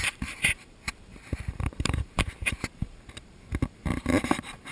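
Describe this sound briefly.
Irregular scraping, rustling and clicking of a handheld camera being moved and rubbed against the car's door and window frame.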